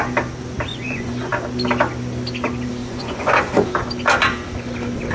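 Scattered metal clicks and knocks from trailer drum-brake parts being handled while a new shoe roller is worked into place, with two sharper knocks about three and a half and four and a half seconds in over a faint steady hum.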